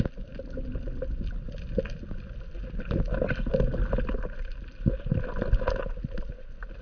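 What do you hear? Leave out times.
Underwater sound heard through a diving camera's housing: muffled water noise with scattered clicks and knocks.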